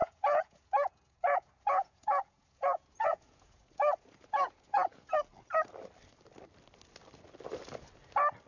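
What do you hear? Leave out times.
Beagles baying on a rabbit's scent.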